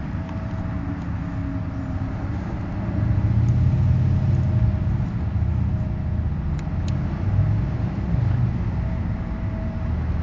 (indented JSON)
{
  "title": "leipzig lindenau, odermannstraße, nahe dem npd-bureau.",
  "date": "2011-09-15 13:12:00",
  "description": "in der odermannstraße vor einem geheimnisvollen blechzaun in der nähe des npd-bureaus. autos, straßenbahnen...",
  "latitude": "51.34",
  "longitude": "12.33",
  "altitude": "113",
  "timezone": "Europe/Berlin"
}